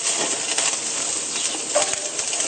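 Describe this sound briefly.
Thin slices of pork searing on the infrared Sizzle Zone burner of a Napoleon gas grill, sizzling steadily with scattered crackles and pops.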